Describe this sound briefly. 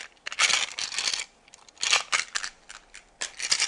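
Small plastic beads and water beads being dropped onto and pressed into slime in a clear plastic tray: scattered clicks and crackly, rustling bursts.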